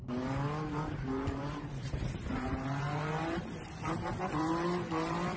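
Nissan 350Z drifting: its V6 engine revs up and down several times under hard throttle while the rear tyres squeal and skid. The sound cuts in abruptly just after the start.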